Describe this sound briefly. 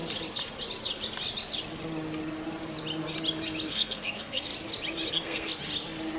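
Small songbirds chirping and singing over and over.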